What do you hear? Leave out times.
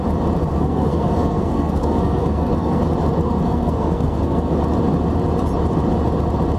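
Steady cabin noise of an Airbus A320 in the climb: its CFM56 engines at climb thrust together with airflow over the fuselage, making a constant low drone.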